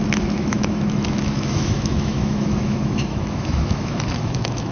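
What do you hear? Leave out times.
Falling snow pattering on surfaces: a steady outdoor hiss dotted with many small, irregular ticks.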